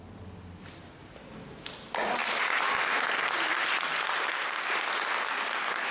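A choir's last chord dies away. About two seconds later an audience breaks into applause, which continues.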